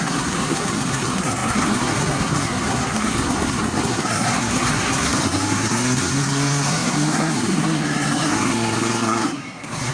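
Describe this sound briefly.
1970 Chevrolet Chevelle SS convertible's twin-turbo V8 running at a steady idle.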